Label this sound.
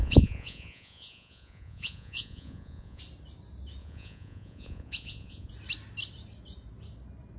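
ultramarine grosbeak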